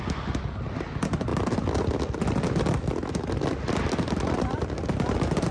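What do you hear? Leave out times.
Large fireworks display: aerial shells bursting in a rapid, unbroken barrage of bangs and crackling.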